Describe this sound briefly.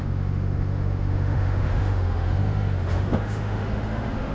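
A motor engine running steadily with a low hum.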